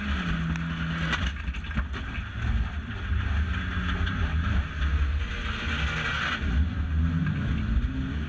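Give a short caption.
Banger racing car's engine heard from inside the stripped cabin, its revs rising and falling again and again under hard driving.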